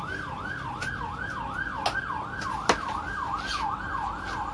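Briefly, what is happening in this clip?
A knife cutting through papaya and knocking on a plastic cutting board a few times.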